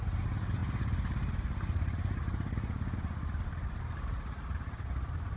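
A low, steady rumble with a fluttering texture.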